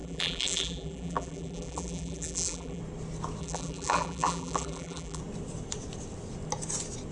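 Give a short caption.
Wire whisk clinking and scraping against a ceramic mixing bowl as a thick powdered-sugar glaze is whisked.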